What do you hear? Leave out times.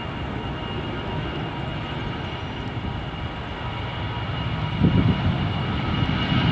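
Airbus A320 twin jet engines at take-off thrust as the airliner accelerates down the runway. A high whine drops slowly in pitch as the aircraft passes.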